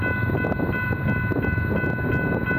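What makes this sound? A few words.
train horn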